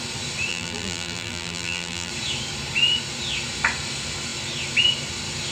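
Recording of nocturnal migrating songbirds' flight calls, played back: a series of short, high chirps, about one every half second to a second, over a steady recorder hiss.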